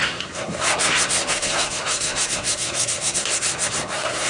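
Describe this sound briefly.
Hand-sanding a pine dresser top with a sanding pad.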